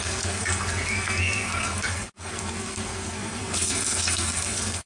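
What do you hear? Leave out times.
Bottle-gourd pakoras in gram-flour batter deep-frying in hot oil in a kadhai: a steady hissing sizzle that swells louder several times. It breaks off for an instant at a few points.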